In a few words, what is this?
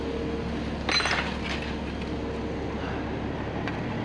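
diesel engine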